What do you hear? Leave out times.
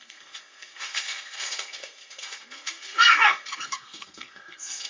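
Squeaky plush dog toys squeaking again and again as a puppy plays with them.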